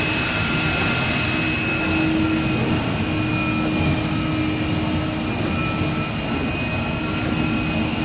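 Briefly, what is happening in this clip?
Ruizhou CNC car mat cutting machine with automatic feeding running: a steady mechanical drone with several high whining tones that drift slightly in pitch.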